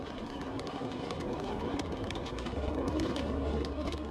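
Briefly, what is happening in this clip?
Car cabin noise while driving.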